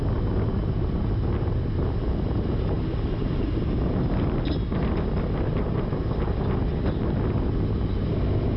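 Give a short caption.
Heavy truck's diesel engine running steadily, a low, even rumble.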